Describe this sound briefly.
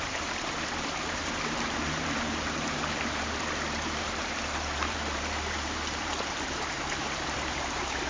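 A shallow rocky stream running steadily over stones, with a low rumble coming and going underneath.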